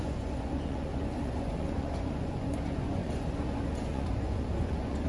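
A Thaco coach's engine idling steadily, a constant low hum, with a few faint clicks of suitcases being handled.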